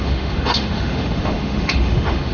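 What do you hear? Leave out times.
Metal spoon and fork clinking and scraping against a ceramic plate while food is cut and scooped, a dozen or so light, irregular clicks.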